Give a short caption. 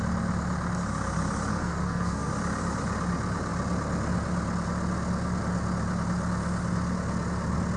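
Case 85XT skid steer's four-cylinder diesel engine running at raised throttle.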